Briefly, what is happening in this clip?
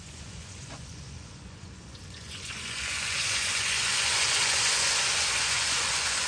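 Spoon clicking and scraping against an iron sadj (domed griddle-pan) over a campfire.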